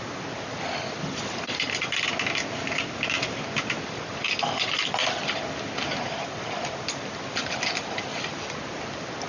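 Light clicks and taps of a make-up palette and brush being handled, coming in a cluster through the first half and sparser towards the end.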